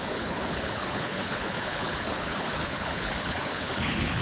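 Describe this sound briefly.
Steady rush of glacial meltwater mixed with wind across the microphone.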